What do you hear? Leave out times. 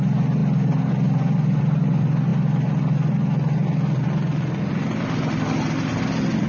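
Peanut-shelling machine running with a steady low drone.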